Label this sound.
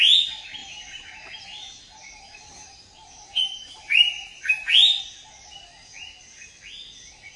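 bird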